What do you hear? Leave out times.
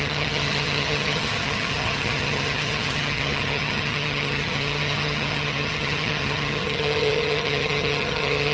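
Watermaster amphibious dredger's diesel engine running steadily as its backhoe arm works in the water.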